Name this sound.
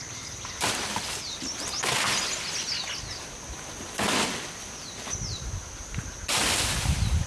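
spear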